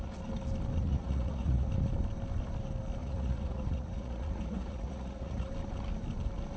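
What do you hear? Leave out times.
Riding an electric city bike: wind on the microphone and tyre rumble.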